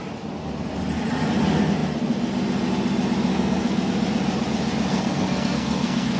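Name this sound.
car engine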